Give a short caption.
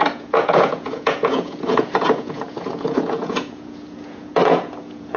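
Phillips screwdriver turning in the screws of a George Foreman grill's metal plate assembly: irregular clicks, scrapes and light metallic clinks of the tool and parts being handled.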